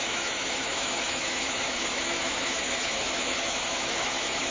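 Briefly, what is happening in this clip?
Band sawmill running steadily as its blade saws lengthwise through a teak log.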